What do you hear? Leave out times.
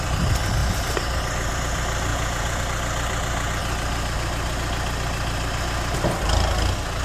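Kubota tractor's diesel engine running under power.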